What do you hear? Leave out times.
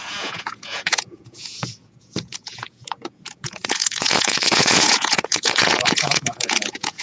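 A few light clicks and rustles of cards being handled.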